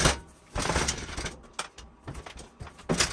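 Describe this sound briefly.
DeWalt DW735 planer on a rolling mobile base being pushed over deck boards and through a doorway: a string of knocks, rattles and thunks.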